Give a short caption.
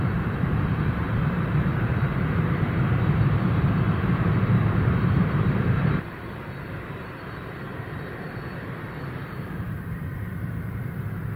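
Jet engines of a Boeing 747-400 (General Electric CF6 turbofans) running loud as the jumbo rolls out on the runway after touchdown.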